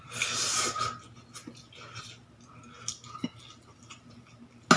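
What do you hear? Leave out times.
A person eating pancit canton noodles close to the microphone.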